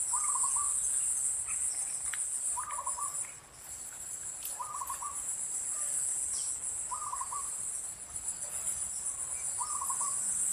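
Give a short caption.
Shrill, steady drone of insects, slightly pulsing.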